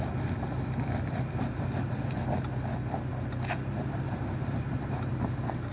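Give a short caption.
A 2017 Toyota 4Runner TRD Off-Road's 4.0-litre V6 pulls steadily in four-wheel-drive low.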